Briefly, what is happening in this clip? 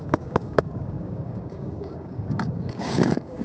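Close scrapes and sharp clicks as the camera is handled and moved about on stone paving.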